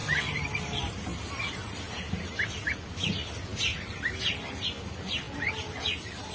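Goslings peeping under their brooding mother goose: faint, short, high peeps, about two a second.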